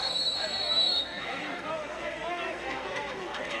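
A whistle, of the kind a referee blows, sounds once as a steady shrill note for about a second. The murmur of a stadium crowd runs under it.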